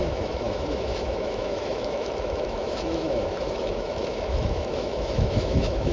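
Tomato, onion and herb curry base in butter bubbling and sizzling steadily in a frying pan over a stove.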